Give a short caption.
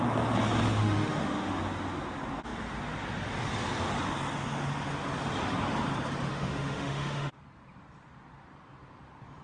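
A run of short roadside recordings of cars driving past and pulling away, cut one after another. Each engine note swells up and fades.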